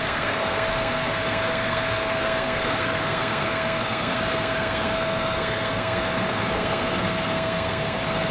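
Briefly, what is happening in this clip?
A jet turbine running steadily on the ramp.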